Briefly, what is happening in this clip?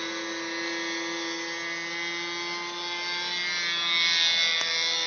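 Engine of a Seagull 40 radio-controlled model airplane running in flight, its pitch dropping and rising several times as the plane passes and changes throttle.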